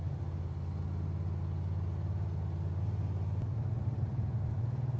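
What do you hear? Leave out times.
John Deere Gator utility vehicle's engine running under throttle as it drives, a steady low drone with some rattling.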